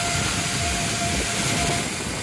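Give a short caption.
Wind buffeting the microphone and the steady running noise of a jet carousel, heard from inside one of its circling plane gondolas.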